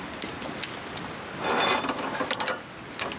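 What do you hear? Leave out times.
Metal climbing gear clinking and rattling in irregular bursts: the Vert Voltige continuous-belay trolley and carabiners sliding and knocking on the steel lifeline cable and the aluminium ladder.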